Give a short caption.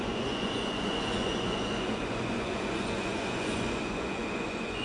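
R160 subway train pulling into the station: a steady heavy rumble of wheels and motors on the rails.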